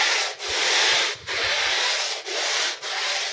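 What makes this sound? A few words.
scrub brush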